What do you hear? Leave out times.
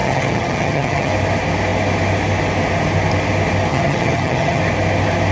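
A steady low mechanical hum over an even background noise.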